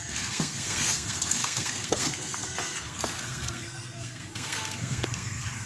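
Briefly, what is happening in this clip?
Plastic bags and rubbish crinkling and crackling as goats root and feed through a garbage heap.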